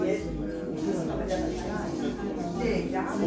friesenstube, frohnhauser str. 387, 45144 essen